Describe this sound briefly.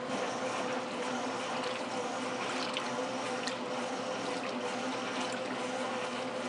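1968 Kenmore top-load washer running with its agitator churning the load in water.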